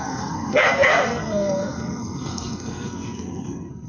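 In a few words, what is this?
dog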